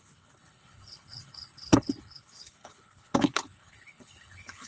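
A few sharp clicks as prawns and small catfish are shifted by hand in a plastic tub: one about two seconds in, then two close together about a second and a half later. Underneath, insects chirp in an even rhythm.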